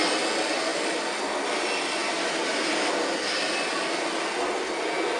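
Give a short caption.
1999 Kirby G5 upright vacuum cleaner running steadily as it is pushed back and forth over a shag rug and carpet, its sound swelling slightly with the strokes.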